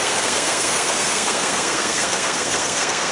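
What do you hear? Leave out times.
Steady rush of wind over the microphone of a camera on a moving motorcycle, with road and engine noise buried under it.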